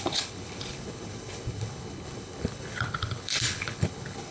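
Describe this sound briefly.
Plastic clicks and knocks of a cold brew coffee maker's lid and mesh filter being fitted together and set into its pitcher.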